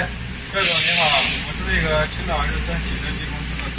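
A man's voice saying a few indistinct words, with a drawn-out hissing 'sss' about a second in that is the loudest sound, over a steady low hum.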